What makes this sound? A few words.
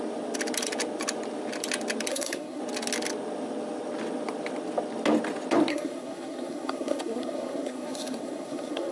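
engine parts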